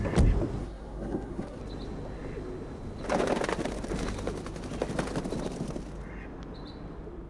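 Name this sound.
outdoor ambience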